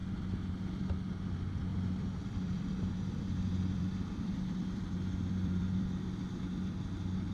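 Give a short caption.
Rice combine harvester's diesel engine running steadily under load as it cuts, a constant low hum that holds the same pitch throughout.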